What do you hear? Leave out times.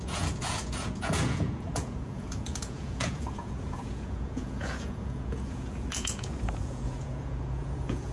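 Scattered clicks and knocks from tools being handled.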